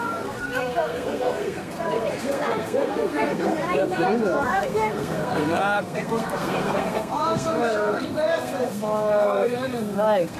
Тель-Авив, Израиль - Carmel Market
a walk through Carmel Market during day time